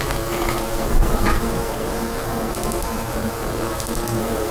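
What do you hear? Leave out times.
Irregular clicking and tapping of a computer keyboard and mouse.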